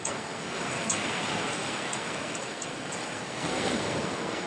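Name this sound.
cirl bunting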